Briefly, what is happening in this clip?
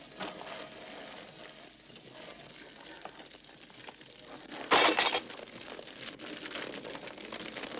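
Three sudden crashes of breaking glass.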